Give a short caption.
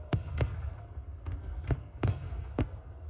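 Aerial fireworks shells bursting.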